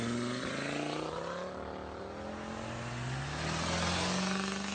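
Two vehicles accelerating past one after the other: a car's engine revving up as it pulls away, then a pickup truck's deeper engine climbing in pitch and holding steady near the end.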